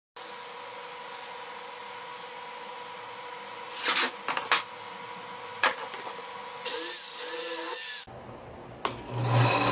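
Workshop tool sounds during canvas stretching: a steady hum with a few sharp knocks, a short louder hiss, then a power tool starting up and running near the end.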